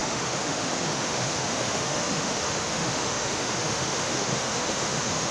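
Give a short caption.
Shallow mountain stream rushing and splashing over rocks: a steady hiss of running water that slowly grows fainter.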